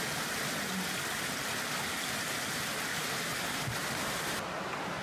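Small woodland creek running and splashing down rock ledges: a steady rushing hiss of water, which drops away abruptly about four and a half seconds in.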